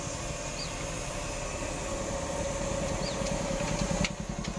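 Small single-cylinder commuter motorcycle engine running as the bike approaches, growing slowly louder, then its note drops about four seconds in as the rider eases off to pull up.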